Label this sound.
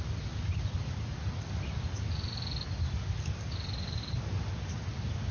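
animal call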